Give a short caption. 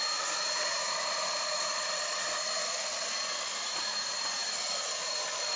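Electric turbine (HVLP) paint spray gun running steadily while spraying wood preservative paint onto wooden boards: a loud, even rush of air with a thin, steady high whine over it.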